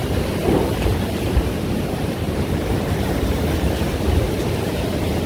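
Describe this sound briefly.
Steady wind buffeting the microphone over the wash of ocean surf.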